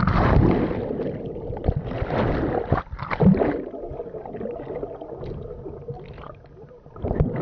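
Riders splashing down from a water slide into a pool: a loud rush of splashing water, then muffled underwater gurgling and bubbling as the camera goes under, and another splash near the end as it breaks the surface.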